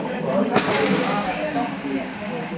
gelsenkirchen-horst, devensstrasse - gaststätte norkus